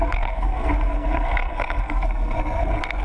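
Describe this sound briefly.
Action-camera audio from a mountain bike ride over a rough grass and gravel track: steady wind rumble on the microphone with constant rattling and clicks from the bumps.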